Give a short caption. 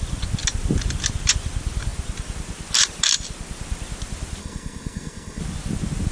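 Old 12-gauge Winchester shotgun.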